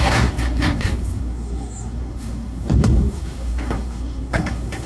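Quarter window glass being handled and pressed by hand into a Nova's bare body opening: rustling, one heavy thump about three seconds in, and a couple of lighter knocks near the end.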